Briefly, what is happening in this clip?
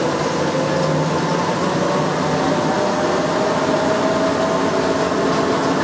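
Driverless airport shuttle train running on rubber tyres along a concrete guideway, heard from inside the car: a steady rolling rumble with a motor whine that slowly rises in pitch as it gathers speed.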